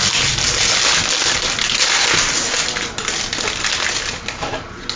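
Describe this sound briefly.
Foil wrapper of a Bowman Draft Super Jumbo trading-card pack crinkling in repeated bursts as it is handled and torn open.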